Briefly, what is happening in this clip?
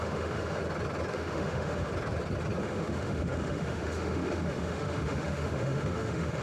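Truck engine running steadily, with a few sharp knocks.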